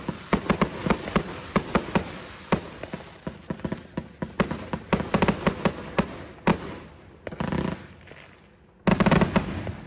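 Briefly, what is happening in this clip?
Aerial fireworks going off in a rapid series of sharp bangs.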